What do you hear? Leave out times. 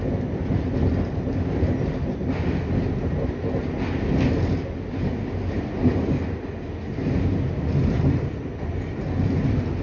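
R46 subway car running along the track, heard from inside the car: a steady rumble with irregular sharp knocks from the wheels and car body.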